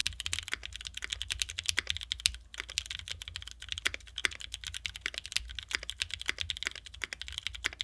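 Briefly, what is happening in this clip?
Continuous fast typing on a Keycult No.1/60 custom 60% mechanical keyboard with an aluminium plate, Krytox-lubed NovelKeys Cream linear switches and GMK Striker keycaps. A dense run of key strokes.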